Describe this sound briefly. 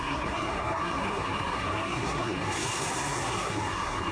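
Steady background hum of a workshop hall.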